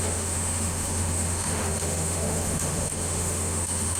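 Onion-and-masala mix sizzling in an aluminium kadai over a steady low hum, with about six sharp clicks of metal and eggshell on the pan as a steel spoon works the mix and eggs are cracked into it.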